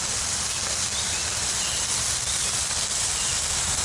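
Steady outdoor background ambience: a low, even rumble and hiss, with a few faint bird chirps.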